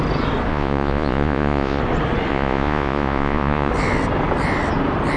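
A formation of military helicopters flying past low, their rotors and engines making a loud, steady, dense noise.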